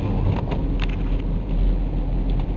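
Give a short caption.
Car cabin noise while driving on a highway: a steady low rumble of road and engine.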